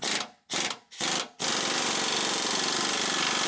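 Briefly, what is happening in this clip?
Pneumatic wrench on a rusted nut: three short trigger blips.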